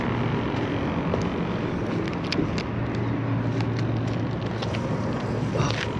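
Steady outdoor background noise with a vehicle engine humming low for a few seconds around the middle, and a few light clicks.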